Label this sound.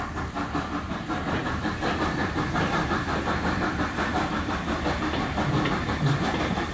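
steam locomotive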